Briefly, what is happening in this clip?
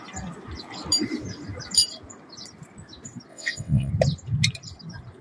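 Small birds chirping over the knocks and clicks of a steel tyre lever working a tyre bead onto a spoked moped wheel rim.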